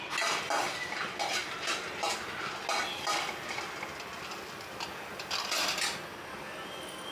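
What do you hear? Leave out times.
Steel spoon clinking and scraping against a stainless-steel kadai while stirring dried red chillies, whole spices and shallots.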